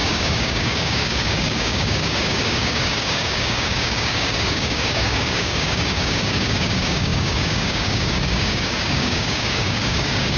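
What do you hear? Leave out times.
Steady rain falling during a thunderstorm.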